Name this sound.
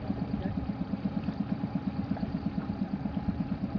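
outboard motor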